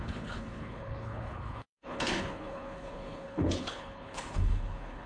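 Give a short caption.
Irregular knocks and clatter of food-preparation work, over a low rumble and a steady faint hum.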